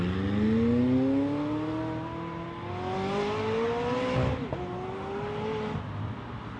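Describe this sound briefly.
McLaren sports car's twin-turbo V8 accelerating hard away.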